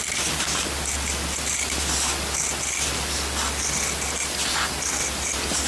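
Scissors cutting through stretch satin knit fabric along a paper pattern taped to it: a quiet, uneven run of short snips.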